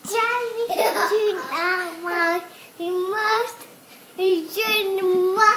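A young girl singing in high, held notes that waver in pitch, in a few phrases with short breaks between them.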